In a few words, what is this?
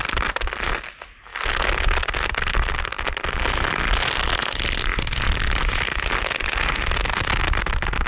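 leather gloves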